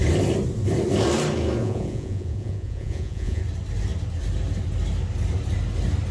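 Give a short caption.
A 1970 Chevelle's engine running after a cold start.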